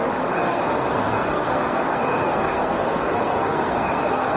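Steady low-level background hiss and room noise of a talk recording, with a faint high tone that pulses on and off.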